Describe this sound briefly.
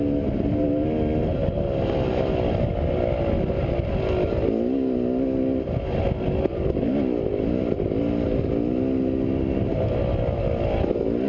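Dirt bike engine running under way on a rough trail, its pitch rising and falling again and again with the throttle.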